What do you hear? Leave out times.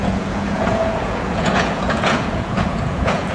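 Narrow-gauge electric tram running away along the track with a steady motor hum.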